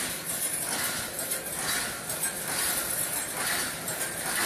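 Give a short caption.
Wire mesh welding machine running: a continuous mechanical clatter of metallic knocks and clinks.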